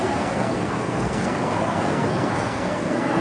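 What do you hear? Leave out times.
Fish market crowd chatter: many voices talking over one another at a steady level, with water running and splashing in the seafood tanks.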